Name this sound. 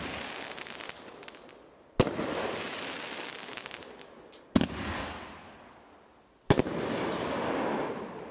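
firework cake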